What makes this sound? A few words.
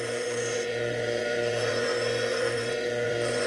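bench grinder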